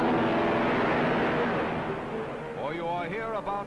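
Loud steady drone of a four-engine C-54 transport's radial piston engines at takeoff, fading away over the first two seconds. A man's narration starts near the end.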